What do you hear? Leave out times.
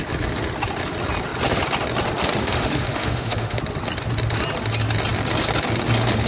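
Shopping trolley with a plastic basket being pushed, its wheels rolling and rattling over the road surface in a steady low rumble full of small clicks.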